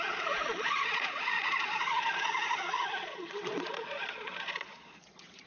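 Fishing line whirring off a spinning reel's spool during a long cast, the pitch falling as the rig slows in flight, fading out about three and a half seconds in as the rig lands in the water.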